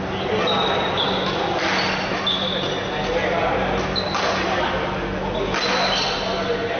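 Badminton rally in a large, echoing hall: rackets strike the shuttlecock three times, about one and a half, four and five and a half seconds in, while shoes squeak briefly on the wooden court floor. Voices chatter in the background over a steady low hum.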